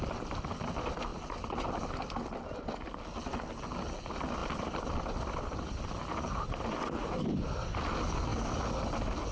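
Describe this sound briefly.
Canyon Torque CF 9 full-suspension mountain bike riding down a dirt trail: a steady rolling rumble from the tyres on dirt, broken by frequent clattering knocks from the bike over bumps.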